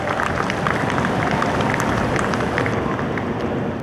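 Audience applauding: many hands clapping in a steady, dense round that starts all at once and eases slightly near the end.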